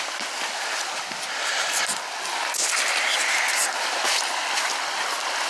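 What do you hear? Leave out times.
Steady rushing of a swift river running below a dam.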